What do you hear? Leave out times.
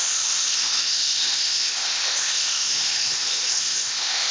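Angle grinder with a cutting disc running continuously as it cuts through a piece of scrap. Its whine sags in pitch each time the disc is pressed into the cut and climbs back as the pressure eases, many times over.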